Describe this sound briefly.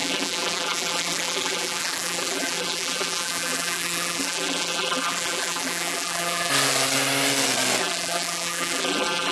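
Black & Decker corded electric string trimmer running at full speed, its spinning line cutting grass and weeds. The motor's steady whine wavers slightly in pitch over a hiss of cutting.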